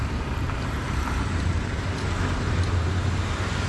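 Steady street traffic: motor vehicles running with a continuous low rumble.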